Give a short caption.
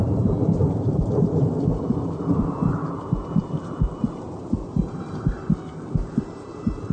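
Dramatic sound-designed soundtrack.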